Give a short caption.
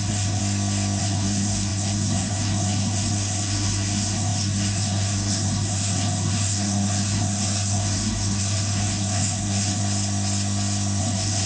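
Hot air rework gun blowing steadily onto a surface-mount chip to reflow its solder: an even hiss of air over a steady low hum.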